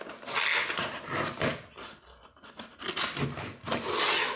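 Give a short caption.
Cardboard boxes being handled: a small cardboard accessory box folded shut and moved about, with a series of rubbing and scraping sounds and a few sharp knocks.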